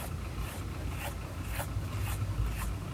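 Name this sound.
clay smoothing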